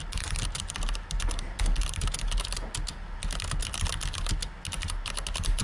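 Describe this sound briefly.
Continuous fast typing on a low-profile computer keyboard with white chiclet-style keys: a dense run of light key clicks, broken by a few brief pauses.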